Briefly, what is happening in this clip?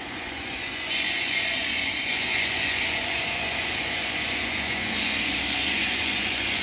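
Marble-processing machinery running steadily: a constant loud hiss over a low hum from the stone-cutting line.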